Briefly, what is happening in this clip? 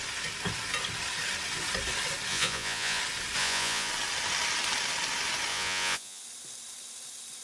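Mushrooms and vegetables sizzling as they fry in a pan, stirred with wooden chopsticks.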